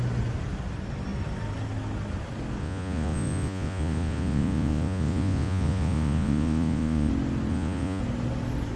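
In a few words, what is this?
road traffic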